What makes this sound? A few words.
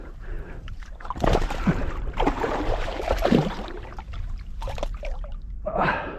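water splashing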